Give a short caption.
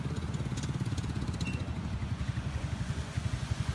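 A motor vehicle engine running close by with a fast, steady low throb, over the hiss of tyres and water on a flooded road.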